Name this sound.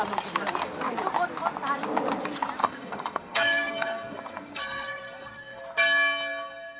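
horse hooves, church bell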